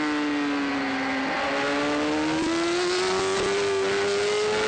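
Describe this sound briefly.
Onboard sound of a BMW S1000RR superbike's inline-four engine at race pace, with wind rushing past. The engine note falls as the bike slows into a corner, with small upward jumps at downshifts.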